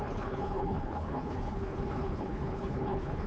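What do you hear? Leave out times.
Subway train running, a steady rumble under a constant hum.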